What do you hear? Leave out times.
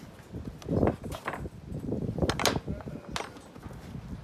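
Horses and ponies moving about a straw-bedded pen.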